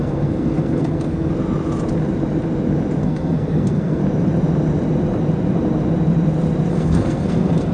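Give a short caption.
Airbus A319 cabin while taxiing: a steady jet engine hum at low thrust, with a few short knocks and rattles scattered through it.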